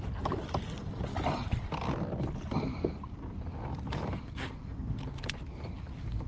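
Baitcasting reel being cranked to retrieve a lure, with irregular clicks and knocks of rod and reel handling over a steady low rumble.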